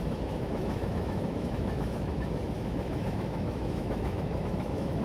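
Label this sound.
freight train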